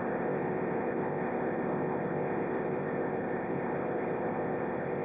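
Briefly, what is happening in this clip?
Agusta A109 helicopter in flight, heard from inside the cockpit: a steady mix of twin turbine engine and rotor noise, with a constant whine on top and no change in level.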